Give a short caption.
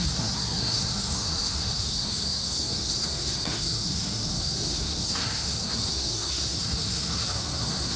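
Steady chorus of insects singing, a high, finely pulsing trill.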